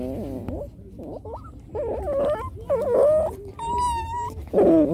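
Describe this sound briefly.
Puppies play-fighting, giving a string of short growling and whining calls.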